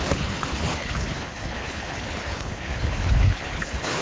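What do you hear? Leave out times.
Steady rain falling, an even hiss of many drops with scattered single drop ticks.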